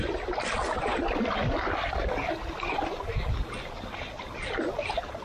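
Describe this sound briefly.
Sea water lapping and splashing in small irregular bursts, with wind buffeting the microphone.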